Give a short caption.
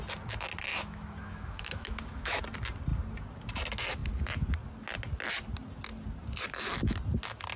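Grey adhesive tape pulled off the roll in a series of short ripping pulls and wrapped around the joint of wooden poles.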